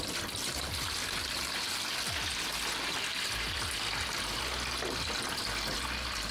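Leftover water pouring in a steady stream from a portable sink's plastic water tank into a plastic tub, splashing as it lands.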